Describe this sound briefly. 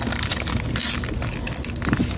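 Foil wrapper of a Prestige football card pack crinkling as it is picked up and handled.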